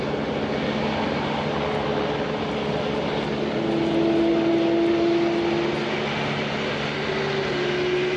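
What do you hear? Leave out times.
Airbus A350-900's Rolls-Royce Trent XWB turbofans running at low taxi power.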